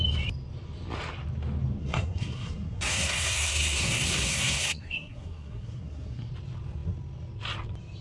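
Sponge squeezed and worked in a sinkful of soapy water: wet squelches and squishes, with a louder rush of water for about two seconds near the middle.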